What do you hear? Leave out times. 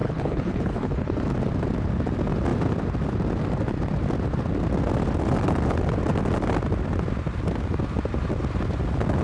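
Wind rushing and buffeting the microphone from a moving car, a steady low rumble of air with no letup.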